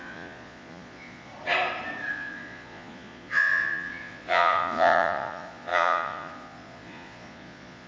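Dogs barking in a shelter kennel: five sharp, echoing barks between about one and a half and five and a half seconds in, two of them in quick succession near the middle.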